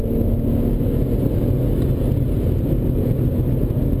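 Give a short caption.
Porsche 911 Carrera S flat-six engine under load, heard from inside the cabin at track speed over steady road and wind noise.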